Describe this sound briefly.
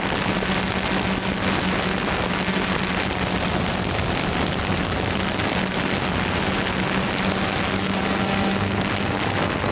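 Steady whir of a DJI Phantom 2 Vision+ quadcopter's propellers and motors, mixed with wind noise.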